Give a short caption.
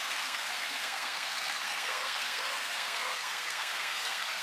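Steady water noise: an even hiss of rain or rushing water at a constant level, with no single splashes or other sounds standing out.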